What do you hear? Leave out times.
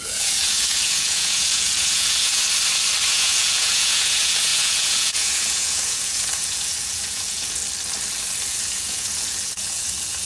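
Food sizzling in a cast-iron skillet.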